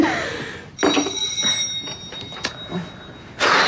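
Electric doorbell ringing once, starting about a second in with a bright steady ring that fades over the next second or so. The bells are said to have been put in wrongly, so they ring with nobody at the door.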